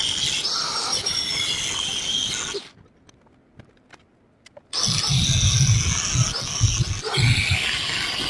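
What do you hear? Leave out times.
Angle grinder with a cut-off wheel cutting through steel stock, a loud high whine that shifts in pitch as the wheel bites.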